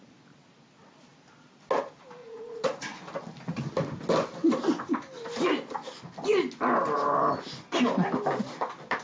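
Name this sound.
dog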